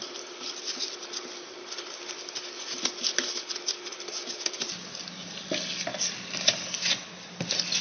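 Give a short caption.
Close-up hand sounds of latex-gloved hands rolling and pressing soft bread dough on a wooden board and tucking it into a metal loaf pan: soft rustles, squishes, pats and small clicks, over a faint steady hum.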